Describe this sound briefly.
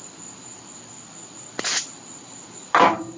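WE 1911 gas blowback airsoft pistol firing.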